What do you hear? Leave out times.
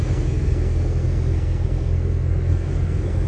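A car driving on a wet road, heard from inside the cabin: steady engine and road rumble with the hiss of tyres on wet asphalt, and an occasional brief knock.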